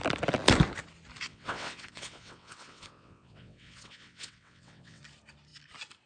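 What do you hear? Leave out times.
Handling noise from a leather multitool sheath with metal snap fasteners.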